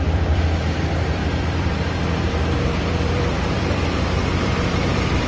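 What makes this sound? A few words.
truck engine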